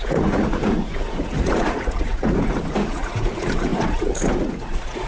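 Choppy sea slapping and splashing against a small boat's hull in irregular surges, over a steady low rumble of wind on the microphone.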